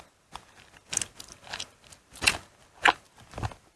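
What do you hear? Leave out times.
Hands squeezing and crushing soaked, mushy bar soap in a dish of soapy water: irregular wet squelches and squishes, one sharper squish late on.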